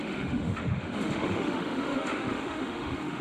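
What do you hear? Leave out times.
Freight train of fuel tank wagons rolling past on the rails: a loud, steady rolling noise as the last wagons go by and the train moves off down the line.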